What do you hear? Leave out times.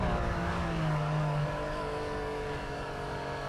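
Triumph Street Triple 765 R's inline three-cylinder engine heard from the saddle.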